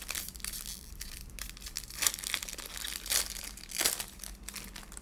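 Foil trading-card pack (Prizm WWE hobby) being torn open by hand, its wrapper crinkling and crackling, with a few louder tears about two, three and three and a half seconds in.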